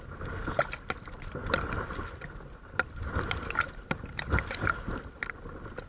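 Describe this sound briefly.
Water lapping and splashing against the deck of a paddled small craft.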